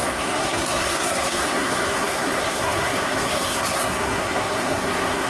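Water poured from a glass measuring cup into a hot roasting pan around a seared beef roast, crackling and sizzling as it hits the pan drippings, over a steady hiss. The crackling stops about four seconds in.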